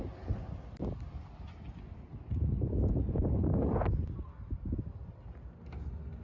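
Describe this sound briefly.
Wind buffeting a handheld phone's microphone in uneven gusts over outdoor street noise.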